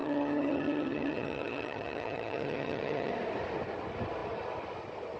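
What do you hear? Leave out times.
Koleje Małopolskie EN64 electric multiple unit running past on the rails: an electric whine in several steady pitches that shift in steps, over wheel-on-rail rolling noise.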